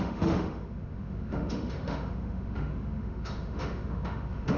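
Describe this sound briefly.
Hard knocks and clanks of tools and fittings against a kitchen sink and faucet.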